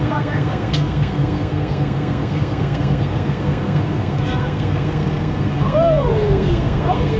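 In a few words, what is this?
gull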